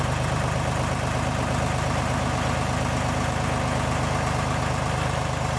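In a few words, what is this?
tractor engine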